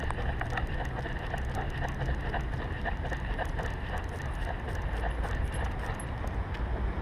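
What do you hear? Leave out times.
Steady low rumble of wind and movement noise on a GoPro strapped to a walking dog's chest harness.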